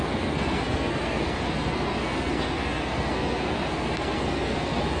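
Steady, even rushing noise of machinery running in a dyno cell, holding the same level throughout with no rise or fall.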